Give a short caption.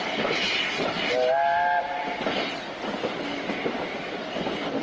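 A train running on the rails below, with steady rumble and wheel clatter.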